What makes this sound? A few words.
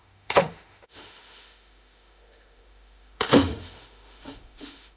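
impact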